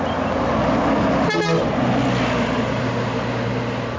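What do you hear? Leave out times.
Intercity buses driving past on a highway, diesel engines running over tyre and road noise, with horns sounding. The sound changes abruptly several times as one passing bus gives way to the next.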